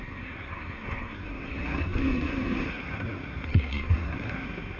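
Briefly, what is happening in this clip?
Racing quad (ATV) engine revving up and falling off again and again.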